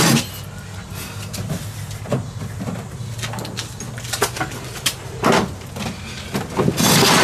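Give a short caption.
Mower deck of a John Deere LA145 lawn tractor scraping and dragging across concrete as it is slid out from under the tractor, with clunks.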